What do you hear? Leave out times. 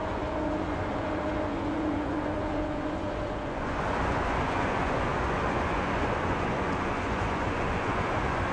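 Airliner jet engines running.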